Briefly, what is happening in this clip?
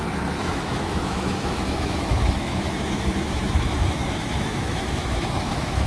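Small waterfall splashing into a rock pool.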